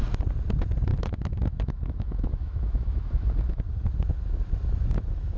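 Road and wind noise of a moving vehicle: a steady low rumble, with wind buffeting the microphone and scattered sharp clicks.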